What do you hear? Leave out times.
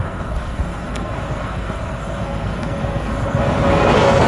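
Stadler FLIRT3 electric multiple unit approaching and passing at speed.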